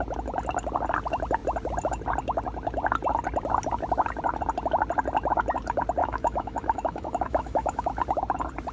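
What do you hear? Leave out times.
Exhaled breath blown through a plastic straw into a small glass beaker of water, bubbling rapidly and continuously.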